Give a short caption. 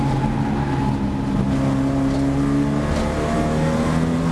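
Porsche 944 Spec race car's four-cylinder engine heard loud from inside the cabin, running hard at high revs. The revs drop sharply and climb back several times through the corners.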